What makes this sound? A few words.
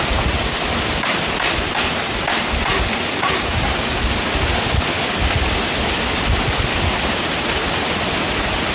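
tool strikes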